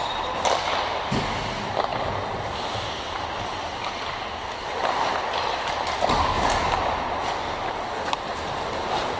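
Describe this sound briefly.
Ice hockey play on a rink: a steady hiss and rumble of skates on the ice, with scattered sharp clacks of sticks and puck.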